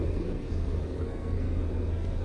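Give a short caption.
Steady low mechanical rumble of city background noise.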